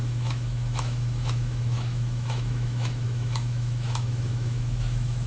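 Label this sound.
ticking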